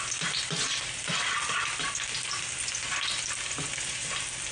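Chopped garlic sizzling in hot oil in a wok, with a spatula stirring it and clicking and scraping against the pan now and then. The garlic is being fried until fragrant.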